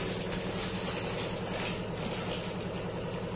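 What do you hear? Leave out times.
A steady low mechanical hum, with a few soft rustles and taps over it.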